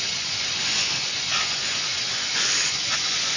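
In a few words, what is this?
hiss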